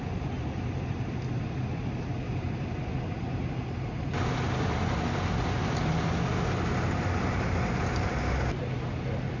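Fire apparatus engines running at the scene, a steady low rumble. About four seconds in a louder hiss with a faint steady whine comes in abruptly and stops just as abruptly near the end.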